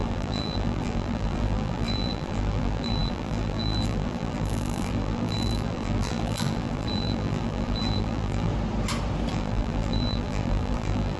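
Key-press beeps from a wax injector's Omron touchscreen control panel as settings are tapped in: about ten short, high beeps at uneven intervals, over a steady low hum, with a few sharp clicks.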